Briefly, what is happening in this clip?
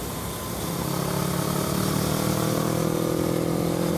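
Suzuki GS500F's carbureted parallel-twin engine running under way, with wind rushing past the helmet microphone.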